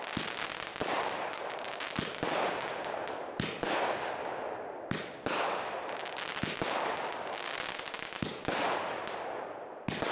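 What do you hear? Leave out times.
Great Grizzly 'Utopia' 350-gram, 16-shot firework cake firing.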